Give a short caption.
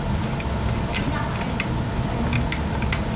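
Tools and metal parts clinking at a BMX bike's rear wheel: irregular sharp metallic clicks, some with a short high ring, over a steady low hum.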